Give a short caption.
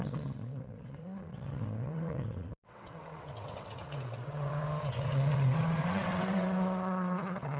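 Rally car engine at full throttle, its pitch repeatedly climbing and dropping with gear changes and lifts as the car passes.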